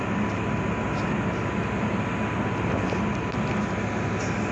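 Steady low drone of ship diesel engines running during berthing, with a faint thin whine above it and a small click about three seconds in.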